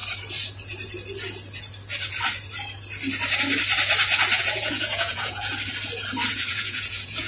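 Orange crayon rubbed rapidly back and forth on paper, a faint steady scratchy shading sound as an area of the drawing is filled in with colour.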